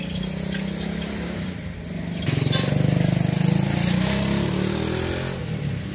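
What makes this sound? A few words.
vehicle engine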